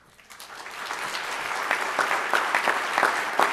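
Audience applauding: after a brief hush, many hands start clapping about half a second in and build to steady applause.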